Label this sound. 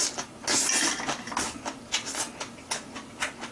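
noodle slurping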